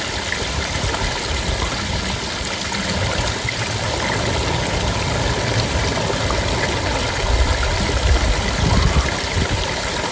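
Water trickling steadily over a small rock waterfall into a pond.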